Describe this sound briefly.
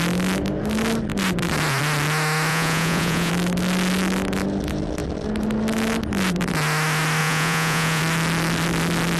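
Fiat Cinquecento 1.1 four-cylinder rally engine with a tuned ECU, driven hard and heard from inside the cabin: held at high revs for long stretches, with a few quick rises and drops in pitch at gear changes and lifts. Loud road and wind noise runs underneath.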